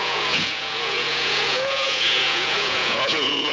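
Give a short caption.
A man's voice over a public-address system, leading a supplication in drawn-out phrases, with a loud hissing noise behind it.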